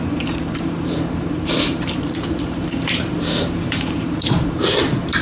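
Sun-dried Asian clam shells clicking as they are pried apart by hand, with chewing in between: a handful of short, sharp clicks, the loudest near the end, over a steady low hum.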